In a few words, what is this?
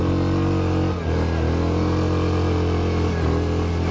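ATV engine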